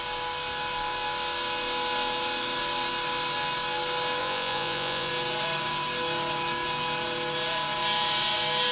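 Edited found-sound recording, EQ'd and speed-changed: a steady hum with two held tones over a rough, even noise, a lower tone joining about four and a half seconds in.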